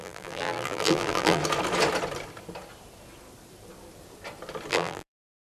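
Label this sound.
sewing machine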